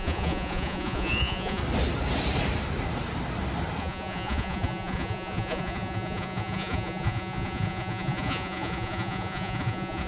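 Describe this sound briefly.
New York City subway train running through the station.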